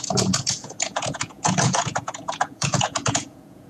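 Computer keyboard being typed on: a quick run of keystrokes that stops about three and a half seconds in.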